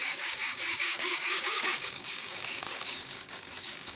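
Control-surface servos of an FMS A-1 Skyraider V2 foam RC plane buzzing in a fast, even run of short bursts as its 3-axis gyro drives the ailerons, elevator and rudder against the plane being tilted by hand. The bursts are loudest for about the first two seconds and weaker after.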